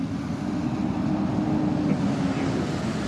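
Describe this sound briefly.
Rear-loader garbage truck's diesel engine running as the truck pulls up, its pitch rising and falling as it moves.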